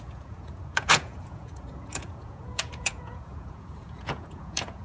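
Scattered sharp clicks and knocks, the loudest about a second in, as a hinged corrugated-metal coop roof is handled and lifted open.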